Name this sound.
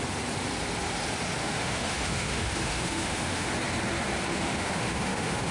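rain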